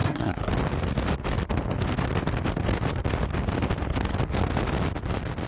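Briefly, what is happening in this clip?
Wind buffeting the microphone of a camera on a motorcycle cruising at road speed.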